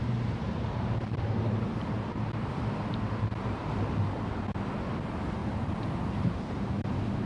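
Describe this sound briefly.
Steady road traffic noise: a continuous wash of tyre and engine sound with a low drone underneath.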